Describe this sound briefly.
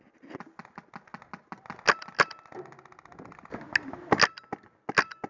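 Paintball markers firing: about nine sharp, loud pops, several in quick pairs.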